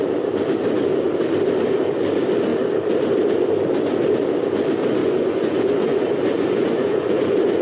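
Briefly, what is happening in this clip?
Steam locomotive running on the line, heard from its footplate: a steady, loud rumble with faint irregular clatter over it.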